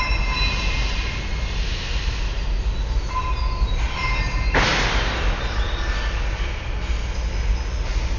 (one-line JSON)
{"title": "Park Górnik, Siemianowice Śląskie - metal workshop / factory", "date": "2019-05-22 09:35:00", "description": "at the edge of park Górnik, sounds from a nearby factory or metal workshop\n(Sony PCM D50, DPA4060)", "latitude": "50.31", "longitude": "19.01", "altitude": "286", "timezone": "Europe/Warsaw"}